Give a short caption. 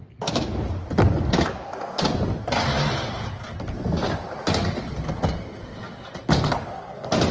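Skateboarding on concrete: wheels rolling with a steady rumble, broken by many sharp pops, slaps and clacks of the board hitting the floor and obstacles.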